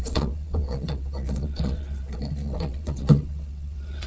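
Braided steel faucet supply line being unscrewed by hand from a chrome SharkBite shutoff valve: faint metal rubbing and small clicks, with a louder knock a little after three seconds in.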